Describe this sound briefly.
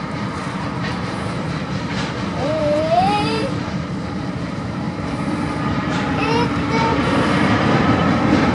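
Diesel-hauled freight train approaching and passing, its locomotive engine and wheel noise growing steadily louder.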